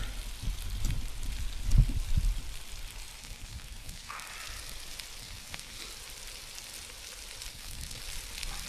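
Potato wedges sizzling and crackling in hot oil in a pot over a camp burner, with scattered small clicks and a low rumble underneath.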